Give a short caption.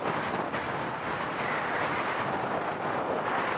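Bombardier Dash 8 Q400 twin turboprop on its takeoff roll, engines and propellers giving a steady, loud noise, mixed with wind buffeting the microphone.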